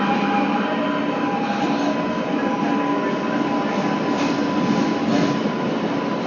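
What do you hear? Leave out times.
R143 subway car running at speed, heard from inside.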